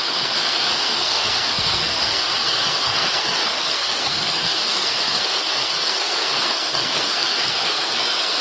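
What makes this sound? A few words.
rain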